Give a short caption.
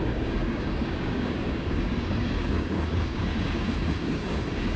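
CSX freight train rolling past, a steady, loud sound of steel wheels running on the rails, with faint high ringing from the wheels.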